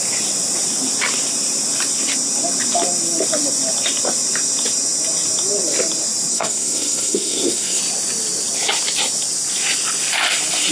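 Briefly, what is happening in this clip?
Steady high-pitched drone of an insect chorus.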